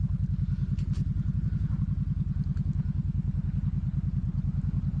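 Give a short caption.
Off-road vehicle engine running steadily at a low, even speed.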